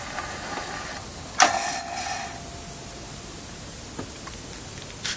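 HMV model 109 wind-up gramophone: faint surface hiss of the steel needle in the groove of a shellac 78, then, about one and a half seconds in, a sharp click as the soundbox is lifted off the record, with a short ringing tone after it. A few small handling clicks follow near the end.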